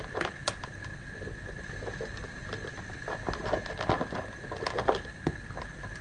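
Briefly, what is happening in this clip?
Two cats, a half-Persian and a half-Maine Coon, crunching dry kibble from their bowls: irregular crisp crunches and clicks that come in busy clusters. A steady faint high whine runs underneath.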